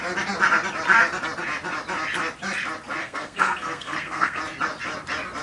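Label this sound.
animals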